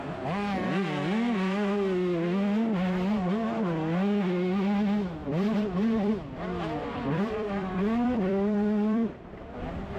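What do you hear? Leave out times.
Yamaha YZ125 two-stroke single-cylinder dirt bike engine revving hard under racing throttle, its pitch rising and falling constantly with throttle and gear changes.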